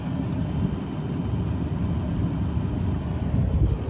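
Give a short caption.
Toyota 2UZ-FE 4.7-litre V8 idling, heard from the open engine bay, with wind gusting on the microphone.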